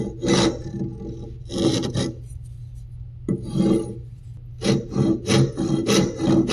Sound effects > Human sounds and actions
Rasp On Wood
A metal rasp shaving some wood recorded on my phone microphone the OnePlus 12R
rasp, sand, shave, wood